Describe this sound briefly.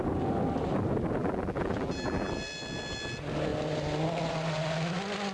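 World Rally Cars' turbocharged engines running hard as the cars pass on a gravel stage, the engine note repeatedly climbing and dropping through gear changes. One car's pass is followed, after a brief gap, by another's.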